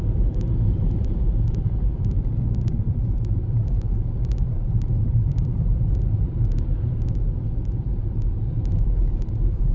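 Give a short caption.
Steady low rumble of a car's engine and tyres heard from inside the cabin while driving.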